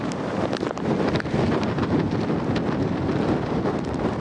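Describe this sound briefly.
Strong tropical-storm wind buffeting the microphone in loud, uneven gusts, over heavy storm surf breaking on rocks.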